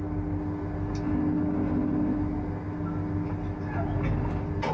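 Tower crane machinery running, heard from up in the crane, a steady low drone with a held whine while the concrete bucket is moved. A sharp knock near the end.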